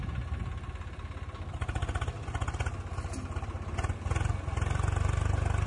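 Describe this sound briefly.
Swaraj 855 FE tractor's three-cylinder diesel engine running steadily under load while pulling a disc plough.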